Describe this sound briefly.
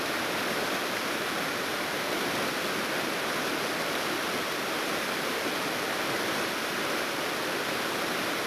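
Fast, shallow river rapids rushing loudly and steadily.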